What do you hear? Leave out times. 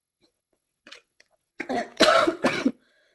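A woman coughing after a swig of liquid from a small bottle.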